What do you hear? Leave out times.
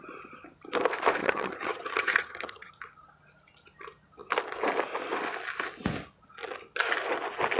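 Mothballs and their crumbled powder crunching and grating in a clear plastic bowl as a hand squeezes and rummages through them.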